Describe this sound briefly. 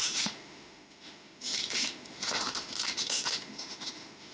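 Scissors cutting a series of slits into a folded sheet of paper. A short crisp snip-and-slide burst.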